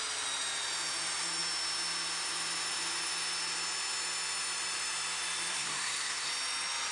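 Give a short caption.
Handheld electric belt sander running against a spinning quarter midget racing tire, sanding the freshly cut rubber tread smooth.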